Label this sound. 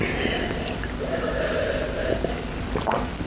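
drinking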